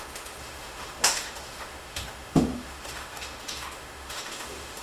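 Felt-tip marker writing on a whiteboard: faint scratchy strokes and light taps, with two sharper clicks about one and two and a half seconds in.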